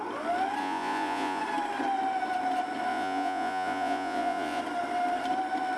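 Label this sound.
stand mixer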